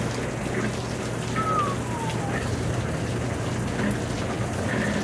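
Heavy monsoon downpour, dense rain falling steadily in an even hiss. A short, faint falling tone sounds about one and a half seconds in.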